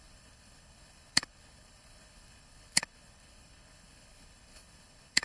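Three sharp computer mouse clicks, evenly loud, about a second and a half and then two and a half seconds apart, the last one doubled, over faint steady hiss.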